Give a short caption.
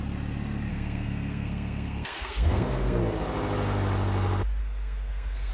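Two sharp knocks.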